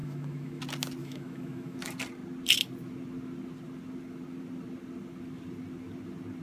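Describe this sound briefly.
Fingers rubbing and dabbing powder onto a paper sketchbook page: faint scratching with a few small clicks and crackles over a low steady hum.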